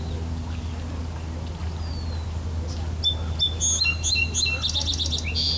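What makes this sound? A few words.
songbird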